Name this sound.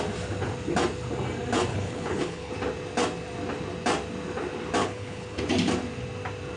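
spatula stirring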